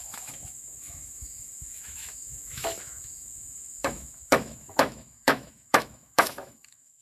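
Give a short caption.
A tool striking timber while a log-walled hut is built.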